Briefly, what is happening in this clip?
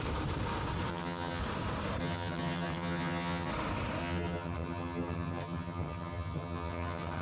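Tractor engine running steadily while driving a Yapel DG-140 reaper-binder through its power take-off as it cuts wheat: a continuous mechanical noise.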